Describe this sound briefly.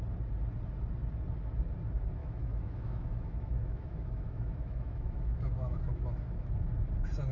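Steady low rumble of a car's engine and tyres heard from inside the cabin while driving along an open road.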